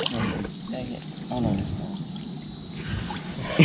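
Largemouth bass being lifted out of a lily-pad pond, with a brief splash of water near the end. Faint voices sound now and then.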